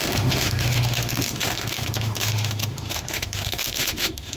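Plastic wrapper of a surprise packet crinkling and tearing as it is pulled open by hand, a rapid run of crackles over a low steady hum.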